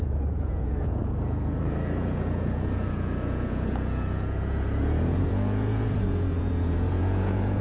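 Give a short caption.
ATV (quad bike) engine running as it is ridden along a rough dirt track. The revs rise and fall with the throttle.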